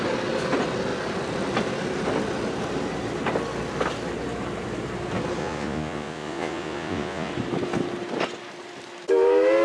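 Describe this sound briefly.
Railcars rolling along the track.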